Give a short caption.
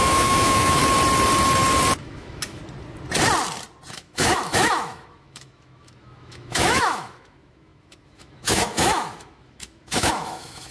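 Pneumatic wrench spinning out the camshaft bearing-cap bolts.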